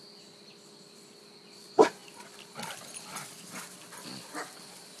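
A dog barks once, sharply, about two seconds in, followed by several fainter short sounds from the dogs. A steady high insect trill, typical of crickets, runs underneath.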